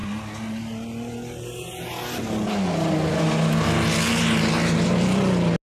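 Engine of an off-road 4x4 race vehicle running hard under load. About halfway through it gets louder and its pitch drops, then holds steady. The sound cuts off abruptly near the end.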